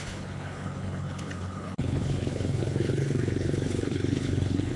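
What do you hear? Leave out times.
An engine running at a steady speed.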